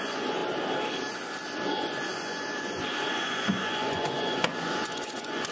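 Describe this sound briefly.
Proscenic cordless stick vacuum running with a steady high motor whine, its motorised brush head pushed back and forth over a shag rug and onto a laminate floor.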